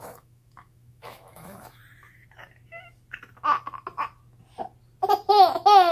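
Baby and adult laughing and vocalising playfully. A few short sounds come about three and a half seconds in, then a long wavering high-pitched laugh that falls in pitch, and a rising high call near the end.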